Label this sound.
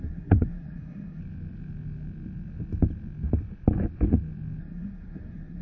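kayak hull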